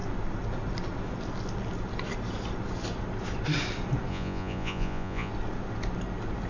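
A man biting into and chewing a fried chicken drumstick coated in sriracha sauce: soft wet mouth clicks and chewing noises, with a short breath about three and a half seconds in.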